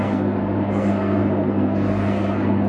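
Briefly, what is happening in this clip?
Durston bench polishing motor running with a steady hum.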